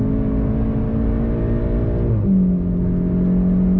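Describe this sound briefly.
Volkswagen Golf GTI TCR's turbocharged 2.0-litre four-cylinder, heard from inside the cabin.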